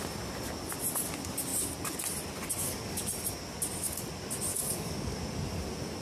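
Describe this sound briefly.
Machete blade scraping and chopping into wet, sandy mud among mangrove roots, digging out buried clams.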